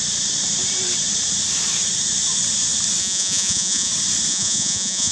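Steady, high-pitched drone of insects, with a low rumble underneath.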